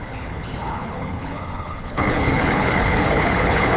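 Gasoline running through a pump nozzle into a car's fuel tank: a steady rushing hiss that steps up louder about two seconds in.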